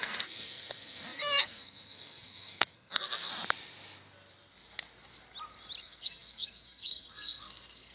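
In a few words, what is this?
chicks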